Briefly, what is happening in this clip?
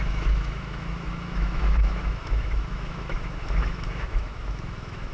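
Small motorbike engine running as the bike rides off along a dirt track.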